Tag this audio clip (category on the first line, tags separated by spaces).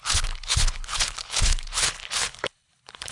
Sound effects > Objects / House appliances
bag candy container crinkle foley plastic shake snack twist wrap wrapper wrapping